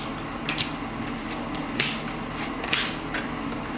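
A deck of tarot cards being shuffled by hand: several short, soft card snaps and slides, the loudest about two seconds in.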